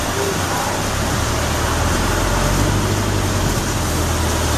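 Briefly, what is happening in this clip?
Interior of a hybrid double-decker bus on the move: a steady low drivetrain hum under road and tyre noise.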